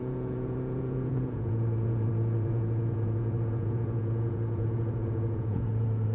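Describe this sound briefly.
Kawasaki ZX-14R's inline-four engine with an Akrapovič muffler, giving a deep exhaust note under way.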